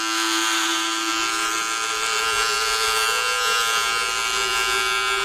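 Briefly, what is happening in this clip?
Electric hair clippers buzzing steadily as they cut hair.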